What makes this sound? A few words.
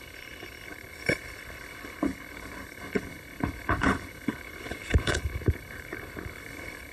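sign slider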